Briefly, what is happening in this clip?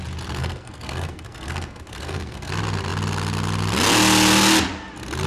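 Monster truck engine revving hard in repeated full-throttle bursts, its pitch climbing in each burst and falling back between them.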